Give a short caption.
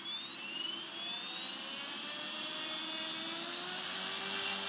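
Align T-Rex 450 Pro V2 electric RC helicopter spooling up.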